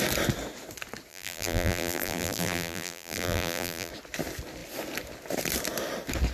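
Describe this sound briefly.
Footsteps pushing through dry conifer brash and fallen twigs, with irregular crackling and snapping.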